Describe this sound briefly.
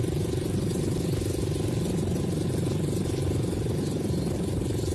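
Motorcycle engine running steadily at low road speed, with tyre and wind noise as the bike is ridden over a rough, rutted dirt road.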